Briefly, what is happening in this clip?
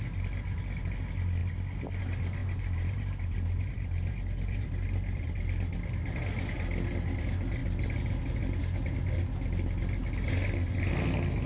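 1969 Ford F100's big-block FE V8 (a 390-based engine built to 434 cubic inches) running loud through its exhaust as the truck rolls away slowly, with a steady deep rumble.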